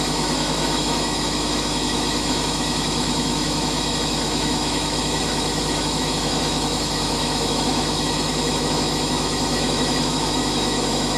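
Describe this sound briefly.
Bench grinder running steadily while a twist drill bit is ground on its wheel, sharpening the bit's point.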